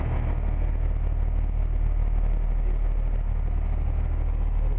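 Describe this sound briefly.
Carrier central air-conditioner condensing unit running: a steady low hum from its Copeland scroll compressor under the rush of the condenser fan.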